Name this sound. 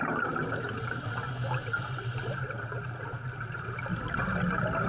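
bubbles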